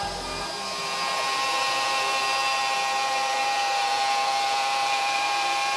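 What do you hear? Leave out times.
CNC router spindle running at high speed and cutting a mahogany board: a steady, high whine with several fixed pitches.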